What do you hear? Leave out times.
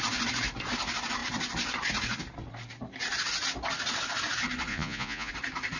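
Hands rubbing and scratching a white coating onto a paper-covered ball in a plastic bowl.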